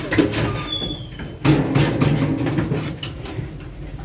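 A pig being pushed into a steel-barred weighing crate: the pig grunts while the crate's bars clatter and knock, loudest about one and a half seconds in.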